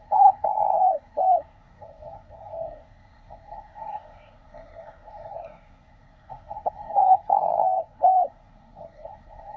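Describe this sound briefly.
Spotted dove (a decoy male) giving its urging call, meant to lure wild doves.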